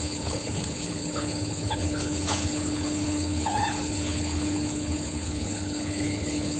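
Baby monkey giving one short, bending squeak about three and a half seconds in, with a few tiny chirps before it. Two faint clicks sit over a steady low hum.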